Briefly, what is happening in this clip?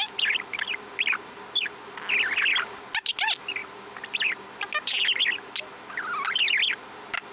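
Pet budgerigar chattering in a steady stream of quick warbled chirps and squeaks.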